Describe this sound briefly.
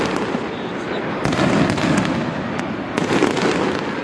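Aerial fireworks going off: irregular sharp bangs of bursting shells over a steady dense crackle.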